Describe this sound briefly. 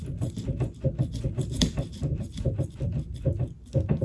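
A fish-filleting knife cutting along a hogfish's side in short, irregular sawing strokes, a rasping scrape of the blade through skin and flesh.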